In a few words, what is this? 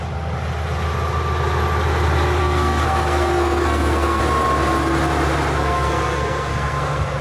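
truck horn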